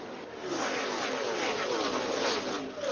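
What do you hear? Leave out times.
A pack of ARCA Menards Series V8 stock cars passing close by at racing speed, one after another, each engine's note dropping in pitch as it goes past.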